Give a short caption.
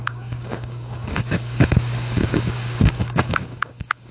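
Fingers tapping on a phone touchscreen while drawing and undoing strokes: a scattered series of short, sharp clicks, over a steady low hum.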